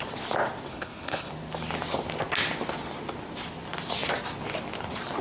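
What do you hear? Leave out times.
Pages of a thin paper photo book being turned by hand: a series of soft paper rustles and flicks.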